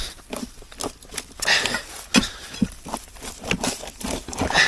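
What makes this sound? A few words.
footsteps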